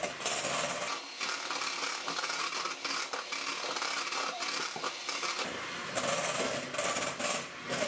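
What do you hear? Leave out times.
Electric hand mixer running, its beaters clattering against the bowl as they whip egg whites into meringue.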